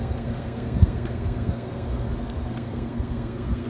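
Outdoor background rumble: a low, uneven rumble with a few faint knocks and no speech.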